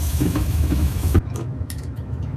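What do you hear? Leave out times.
Wet kitchen noise of minced sardine paste being worked by hand in a bowl, a steady hiss with soft knocks.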